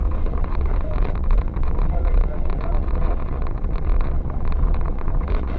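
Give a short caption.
Steady low rumble of a car driving, heard from inside the cabin, with indistinct talking over it.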